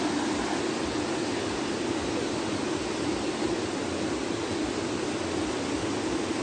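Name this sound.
river rapids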